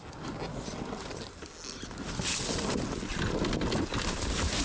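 A dirt bike's engine running with water splashing, growing louder about halfway through as it pushes along the creek.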